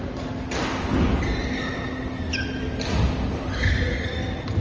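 Badminton hall sounds: three sharp strikes of rackets on shuttlecocks and thuds on the court, spread out a second or two apart, ringing in the large hall.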